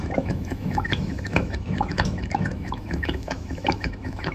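Irregular light clicks and taps, several a second, over a low steady hum.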